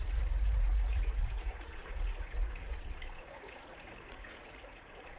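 Low, gusty rumble of wind buffeting the microphone, dying away about three and a half seconds in to a faint steady hiss.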